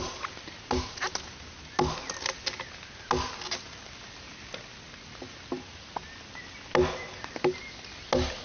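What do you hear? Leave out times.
Small hatchet chopping and splitting firewood against a log: sharp, irregular chops, often in quick pairs, with short pauses between groups.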